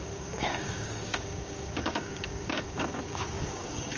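Light metallic clicks, about half a dozen close together, as hydraulic roller valve lifters are worked out of their bores in a GM 3.4-litre V6 engine block by hand, over a steady high hiss.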